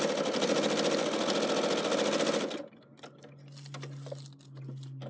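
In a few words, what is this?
sewing machine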